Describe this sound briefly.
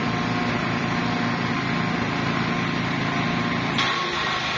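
A small engine-driven chaff cutter runs steadily while bunches of green grass are fed in and chopped.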